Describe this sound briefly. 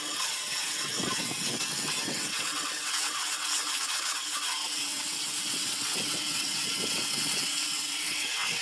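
Benchtop hollow-chisel mortiser running steadily, its auger bit and square chisel boring into a wooden block.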